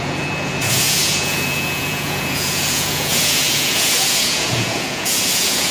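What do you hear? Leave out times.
Water-bottle filling machine running.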